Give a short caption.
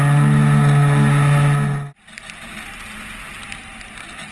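An RC glider's motor and propeller running at a steady pitch, heard from a camera mounted on the plane.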